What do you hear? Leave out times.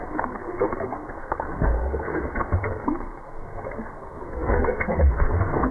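A Bullmastiff lapping water from a drinking-fountain bubbler, with the splashing water, slowed down and dropped in pitch by slow-motion playback. It comes out as irregular low thuds and short clicks.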